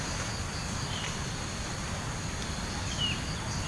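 Steady high-pitched drone of forest insects, with a couple of faint short chirps about one and three seconds in.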